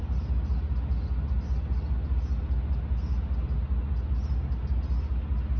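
Wind buffeting the microphone as a steady low rumble, with faint high chirps of insects in the grass repeating a few times a second.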